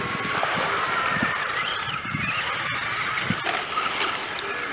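Several electric RC buggies racing on a dirt track, their motors whining and rising and falling in pitch as they speed up and slow down.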